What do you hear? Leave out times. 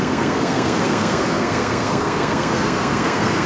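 Steady rush of river water running over rocks and shallow rapids.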